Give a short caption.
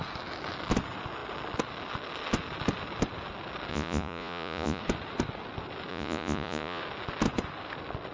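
Class B display fireworks finale.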